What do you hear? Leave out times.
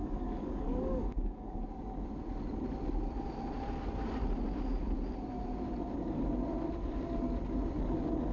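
Wind rushing over the action camera's microphone, with road noise from a bicycle riding on asphalt.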